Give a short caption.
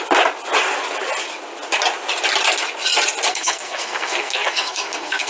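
Thin plastic sprue bag crinkling and rustling as it is handled, in irregular bursts.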